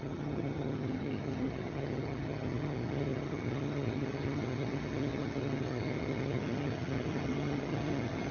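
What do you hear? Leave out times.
Passenger train of coaches rolling slowly past along the platform.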